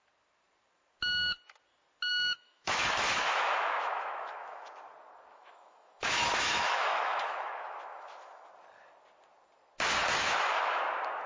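A shot timer beeps twice. Then a .45 1911 pistol fires three short strings of shots, about three to four seconds apart, each followed by a long fading echo; the gaps are the shooter moving between stations of a box drill.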